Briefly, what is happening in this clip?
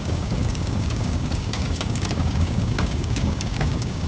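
Steady rain ambience: an even hiss over a low rumble, with scattered drops ticking irregularly.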